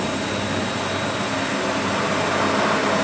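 Power drill running steadily, driving a screw into the joint of steel stove-pipe sections, growing a little louder near the end.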